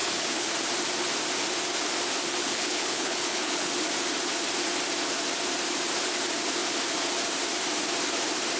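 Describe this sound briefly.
Steady hiss with a faint, even hum: the Extra 300L's cockpit noise of engine and airflow in level cruise, heard through the headset intercom feed.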